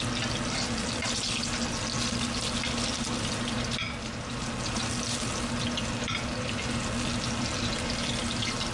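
Breaded squirrel pieces frying slowly in oil in a cast iron skillet at low heat, a steady sizzle. Metal tongs click against the pan and plate now and then as pieces are lifted out, the sharpest click about three and a half seconds in, over a steady low hum.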